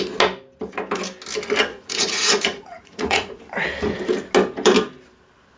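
Steel wrench working a stuck nut on a lawnmower's handle bracket: a quick string of metal clicks, knocks and scrapes as the wrench is turned and reset on the nut, stopping abruptly about four and a half seconds in.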